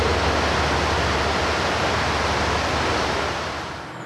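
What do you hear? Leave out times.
JR Freight DF200 diesel locomotive hauling a container freight train across a steel girder bridge: a low diesel drone under the rumble of the wagons, slowly fading as the train moves away.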